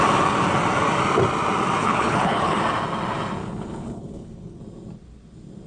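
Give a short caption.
Handheld gas torch with a trigger igniter: a few sharp clicks.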